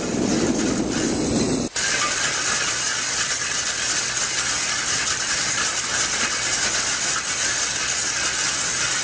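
Excavator-mounted hydraulic drum cutter milling concrete: the rotating toothed drum grinds steadily against the wall. About two seconds in the sound drops out for a moment and comes back higher and hissier.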